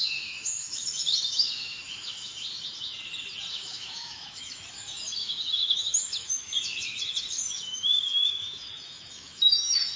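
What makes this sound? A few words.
bird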